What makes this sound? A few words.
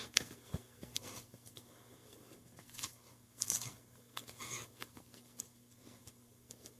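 hand on fur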